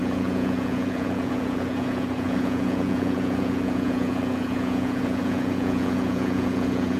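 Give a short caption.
Quicksilver ultralight's two-stroke engine and propeller running steadily in cruise flight, heard from the open cockpit as a constant drone over rushing air.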